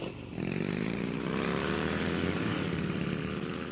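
Motorcycle engine accelerating, its pitch climbing steadily, with a brief rise and dip about two and a half seconds in, then fading away near the end.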